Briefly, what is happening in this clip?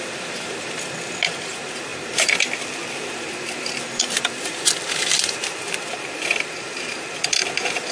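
Softwood timber frame pieces knocking and clattering as they are handled and test-fitted together, in scattered sharp knocks and clicks at irregular intervals.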